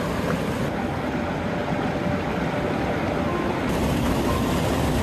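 Water rushing over rocks in a shallow stream, a steady hiss. It thins in the highs about half a second in and comes back fuller and brighter about three and a half seconds in.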